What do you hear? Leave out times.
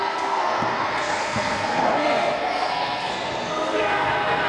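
Basketball game play in an echoing sports hall: sneakers squeaking on the court floor, the ball bouncing, and players' voices calling out.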